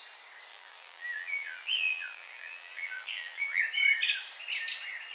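Birds chirping, a string of short call notes that comes thick from about a second in, over a faint steady hiss.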